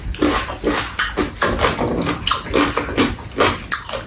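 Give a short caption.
Two people slurping ramen noodles and chewing, with repeated slurps, amid many small clicks and taps of chopsticks and spoons against the bowls.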